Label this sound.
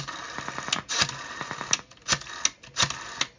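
rotary telephone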